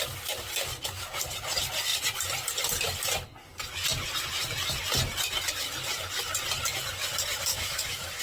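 A utensil stirring white chocolate ganache in a pan, scraping and clicking against the metal over and over while the chocolate melts into the hot cream and butter. The stirring drops away for a moment about three seconds in, and a low steady hum runs underneath.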